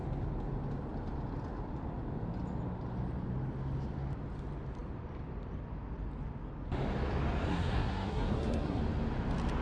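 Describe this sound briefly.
City street traffic noise, a steady rumble of passing cars.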